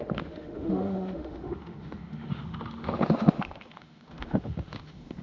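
Water splashing and gurgling against the side of a small fishing boat as a ray hooked on a handline stirs at the surface, with scattered knocks on the hull.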